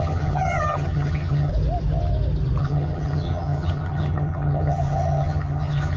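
Baby macaque giving several soft, short squeaks, with one louder, falling squeal about half a second in.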